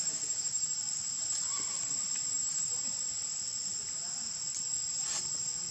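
Insect chorus droning steadily at a high pitch, two unbroken tones held throughout, over a low rumble, with a couple of faint clicks near the end.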